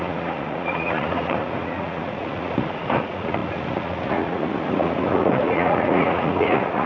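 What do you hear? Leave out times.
Horse-drawn stagecoach starting off.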